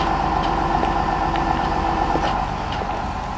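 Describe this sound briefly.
Tractor engine and hydraulic pump powering the rams that lift a side-tipping grain hopper trailer's body.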